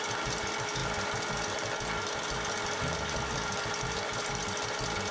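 Mastercraft belt and disc sander running while a cordless drill, turning in reverse, spins a round wooden shelf with its edge pressed to the sanding belt. The sound is steady: motor hum and sanding of the wood's edge.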